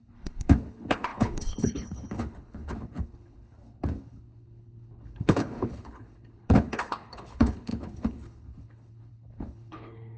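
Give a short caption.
Ratchet wrench driving the new anode rod's hex head tight into the top of a tank water heater: short runs of sharp ratchet clicks and metal knocks as the handle is swung back and forth, over a steady low hum.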